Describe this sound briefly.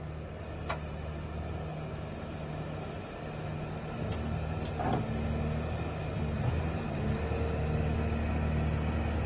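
2020 Bobcat S570 skid steer's diesel engine running steadily, its note swelling and easing as the hydraulics raise and tilt the loader bucket.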